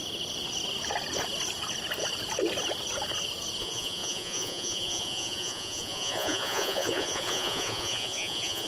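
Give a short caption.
Crickets chirring steadily in a high, fast-pulsing drone. Now and then there are faint splashes and drips as a fishing net is hauled by hand from the water into a small boat.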